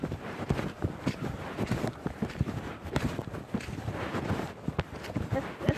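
Handling noise of a phone being carried with its lens covered: rustling and irregular knocks and bumps against the microphone, with some wind on the microphone.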